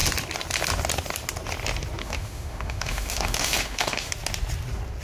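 Clear plastic sheeting crinkling and crackling in irregular bursts, loudest just after the start, again a little past three seconds and near the end.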